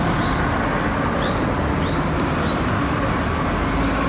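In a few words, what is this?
vehicle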